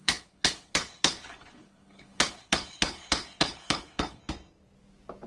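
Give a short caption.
Pair of pliers used as a hammer, striking a chisel set on the crown of a ewe's skull to crack the bone open: sharp metallic knocks, four in quick succession.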